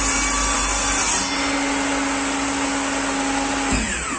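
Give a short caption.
Table saw running.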